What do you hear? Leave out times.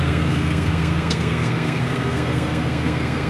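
John Deere 6810 tractor's diesel engine running steadily under load while it drives a disc mower through grass, heard from inside the cab.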